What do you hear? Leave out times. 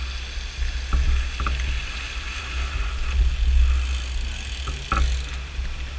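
Mountain bike tyres splashing through the shallow water of a ford, with wind rumbling on the microphone and a few clicks from the bike.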